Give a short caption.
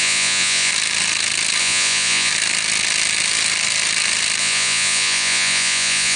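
Parkside X20V Team cordless impact wrench hammering non-stop on a car wheel nut tightened to 161 Nm, a steady high-pitched rattle of rapid blows.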